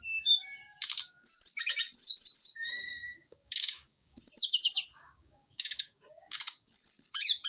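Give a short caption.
Brown-chested jungle flycatcher (sikatan rimba dada coklat) calling.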